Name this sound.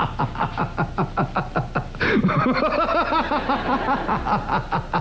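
laughter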